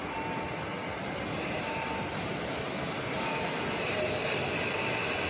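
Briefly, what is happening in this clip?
Tobu 10030 series electric train approaching and pulling into the station.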